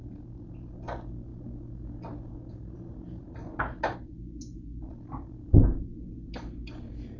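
Scattered light clicks and knocks of household items being handled, with two sharper knocks about halfway through and one dull, heavier thump about three-quarters through, over a low steady hum.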